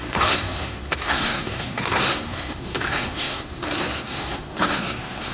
Saint-Mammès, France - Bridge on the Loing river
Walking on the completely frozen wooden bridge over the Loing river.